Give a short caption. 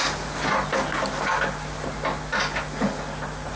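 Scattered knocks and clicks of hands handling a SkyWatcher collapsible Dobsonian telescope tube while re-tightening the lock knobs on its extended truss poles.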